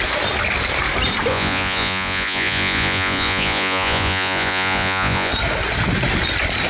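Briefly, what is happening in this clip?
Kayak paddle strokes and water splashing and lapping at the hull, with wind rushing on the microphone.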